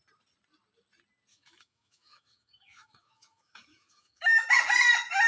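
A rooster crowing once, a loud call starting about four and a half seconds in, in two parts, the second ending in a falling note.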